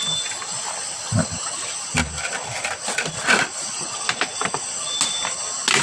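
Night insects keep up a steady high-pitched chirring. Over it come scattered light clicks and two sharp clatters near the end, from plates and utensils being handled while people eat.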